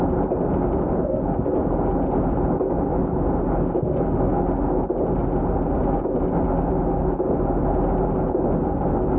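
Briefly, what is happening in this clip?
JR Central 311 series electric train (KuMoHa 311 motor car with MT61 traction motors) heard from on board running at steady speed: an even, loud rumble of wheels and running gear, with a faint steady hum over it.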